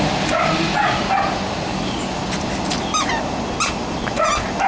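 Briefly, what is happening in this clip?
14-week-old cocker spaniel puppies at play, giving short yips and whimpers now and then amid many small clicks and scuffles.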